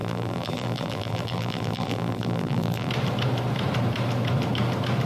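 Computer keyboard typing: light, irregular key clicks, a few a second, over a faint steady low hum.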